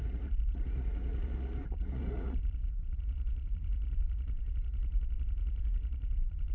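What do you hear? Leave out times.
Can-Am off-road vehicle engine idling steadily.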